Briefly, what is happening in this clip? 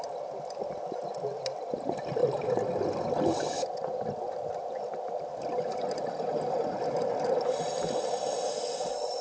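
Underwater sound through a camera housing: a steady muffled drone.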